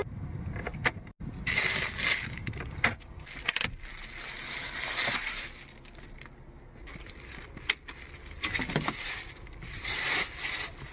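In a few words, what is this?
car interior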